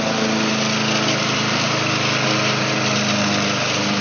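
Small engine running at a steady speed.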